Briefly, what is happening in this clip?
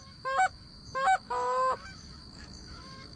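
Canada geese honking.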